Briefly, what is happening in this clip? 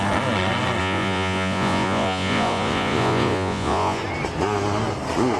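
Sidecar motocross outfits racing on a dirt track, their engines revving up and down as they pass.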